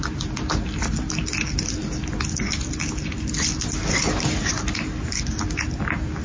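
Devon Rex cat chewing and licking its lips after eating soft food from a hand: a rapid run of small wet mouth clicks that thins out about five and a half seconds in.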